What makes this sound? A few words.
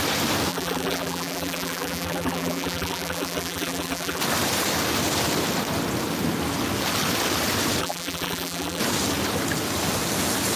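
waves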